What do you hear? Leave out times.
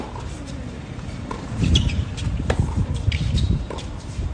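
Tennis rally on a hard court.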